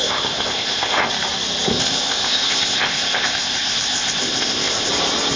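Steady high insect chorus, like crickets, with a few sharp clicks and knocks as puppies gnaw and push a hard plastic toy; the loudest clicks come about a second and a half and two and a half seconds in.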